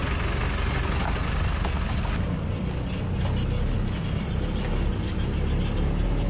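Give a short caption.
Engine of a small fuel-delivery truck running steadily as the truck pulls away and drives off.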